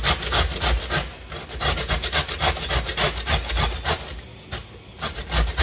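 Zucchini being grated on a metal grater: a quick, even run of rasping strokes, several a second.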